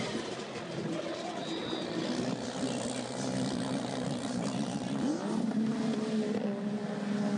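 A pack of racing jetskis' engines revving together on the start line, their jets throwing spray, then rising in pitch as the whole field accelerates away at the race start about halfway through.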